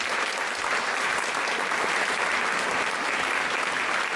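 Audience applauding steadily, a dense patter of many hands clapping to welcome a speaker to the stage.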